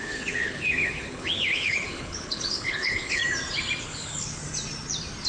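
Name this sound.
birds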